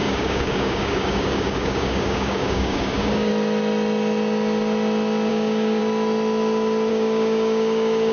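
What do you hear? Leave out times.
Mazda Miata's Megasquirt-tuned 1.6-litre four-cylinder running hard under load on a chassis dyno, its drive wheels turning the rollers.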